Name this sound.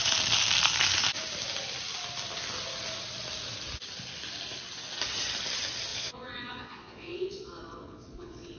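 frying fish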